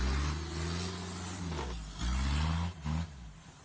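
Mitsubishi Delica L400 Space Gear van's engine revving hard under load as it climbs a steep muddy slope. The engine runs in two long bursts with a brief dip between them, then gives a short blip and drops away near the end.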